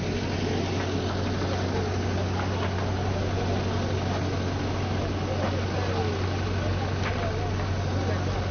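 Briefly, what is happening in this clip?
Farm tractor's engine running steadily as it drives a pump, a constant low hum, with indistinct voices over it.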